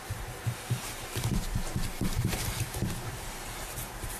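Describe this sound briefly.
Hand work on a leather boot during polishing.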